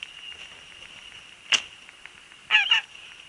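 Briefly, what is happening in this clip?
Wedge-tailed eagle calling.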